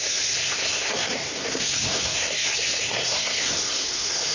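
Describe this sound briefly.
Kitchen tap running, water pouring steadily into a sink.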